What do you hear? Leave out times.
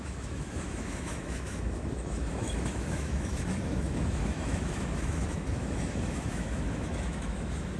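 Freight train cars rolling past at close range: double-stack container cars, tank cars and a centerbeam flatcar, their steel wheels clacking steadily over the rail joints and crossing under a continuous rumble.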